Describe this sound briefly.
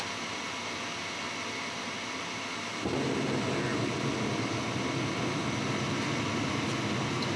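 Gas furnace, newly converted to propane, firing on a call for heat.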